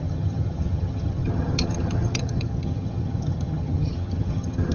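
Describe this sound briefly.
Glass bowls and a utensil clinking against each other and a cast iron pot as sauce ingredients are scooped and poured in.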